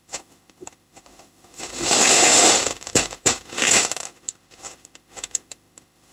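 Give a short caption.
A small toy gumball machine being handled: light plastic clicks and gumballs shifting in the globe.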